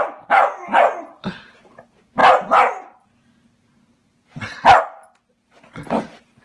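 Welsh Terrier barking in play, in short volleys: a quick run of four barks at the start, a pair about two seconds in, then single barks about four and a half and five and a half seconds in, the last one softer.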